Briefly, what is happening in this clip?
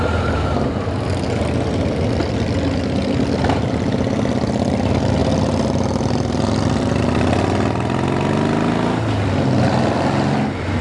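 Motorcycle engine running on the move, its pitch rising and falling several times as the throttle opens and closes and gears change.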